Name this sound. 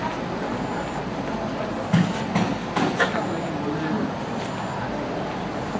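grass rustling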